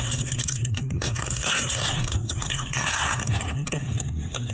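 A 2022 Elite football trading-card pack's wrapper being torn open and crinkled by hand, in several short bursts, the loudest about one and a half seconds in and again about three seconds in.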